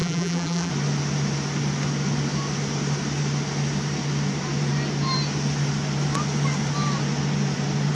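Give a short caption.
Steady cabin noise of a jet airliner on the ground, heard from a window seat: a constant low hum with an even rushing noise over it, unchanging throughout.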